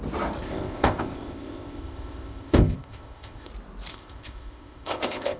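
Rustling and handling noise with a low rumble, one sharp knock a little over two and a half seconds in, and a few lighter clicks and knocks near the end.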